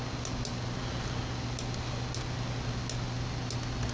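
Computer mouse clicked six times, the first two close together, the rest spaced out, over a steady low hum.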